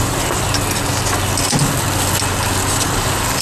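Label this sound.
grill sizzle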